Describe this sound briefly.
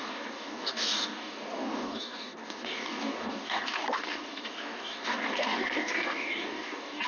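A hooked perch splashing at the water's surface while it is reeled in on a spinning reel, in short bursts of splashes and clicks.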